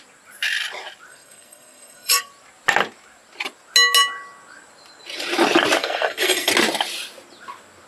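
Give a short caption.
A metal spoon scraping pounded chilli and dried-shrimp paste out of a stone mortar. A few sharp clinks with a short ring follow.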